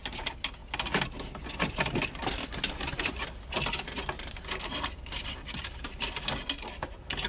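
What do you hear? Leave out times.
Plastic dashboard of a Mercedes-Benz W202 C-Class being forced loose and pulled out by hand: irregular knocks, clicks, creaks and scrapes of plastic trim against the car's interior.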